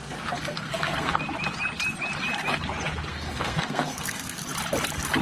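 Water lapping against a bass boat's hull, with small clicks from handling the rod and the fish being unhooked. About one and a half seconds in, a quick series of about seven short high chirps.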